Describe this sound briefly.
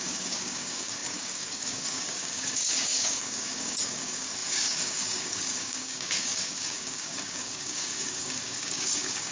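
Water spinach being stirred in a steel pot of hot water with a wooden utensil, over a steady hiss, with scattered knocks and scrapes against the pot.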